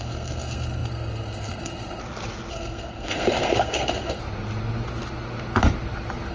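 A hockey card box being handled: a crinkling rustle of packaging for about a second midway, then a single sharp knock near the end as the box is set down on the desk, over a faint steady low hum.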